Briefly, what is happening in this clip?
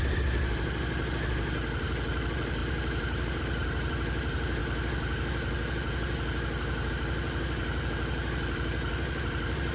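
Harley-Davidson V-Rod Muscle's liquid-cooled V-twin starting on a newly fitted AGM battery.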